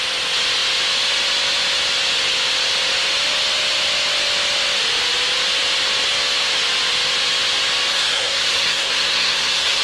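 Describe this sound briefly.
Brushless motors and propellers of an FPV quadcopter in flight, recorded by its onboard camera: a steady whine whose pitch wavers up and down with the throttle, over a constant hiss.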